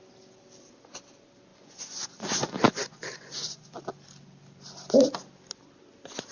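Blankets rustling as a sleeping Shiba Inu puppy is disturbed, in two spells of scuffling. About four and a half seconds in comes one brief vocal sound from the puppy, the loudest moment.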